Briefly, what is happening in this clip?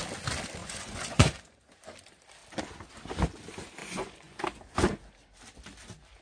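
A cardboard shipping box being pulled out, cut open and unpacked. Packing tape tears, the cardboard flaps scrape, and the plastic sleeves of paper cups crinkle in irregular bursts.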